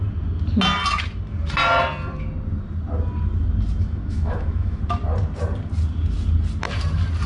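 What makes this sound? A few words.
steel plate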